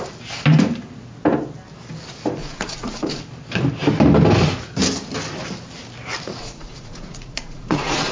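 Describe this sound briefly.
Knocks and thuds from handling a cabinet shelf and cardboard packaging.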